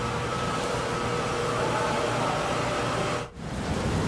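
Steady background hum and hiss with a faint steady tone in it. It drops out briefly about three and a half seconds in, then comes back.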